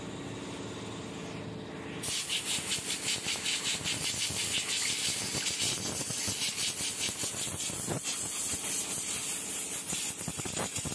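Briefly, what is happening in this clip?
Pressure washer spraying water onto a motorcycle part, with a steady loud hiss and the pump running.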